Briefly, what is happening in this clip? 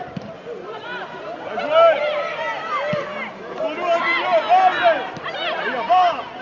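Voices talking and calling out on and around a football pitch during a match.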